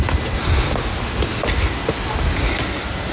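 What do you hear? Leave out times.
Footsteps on a paved path, with a few heavier, irregular thumps scattered through.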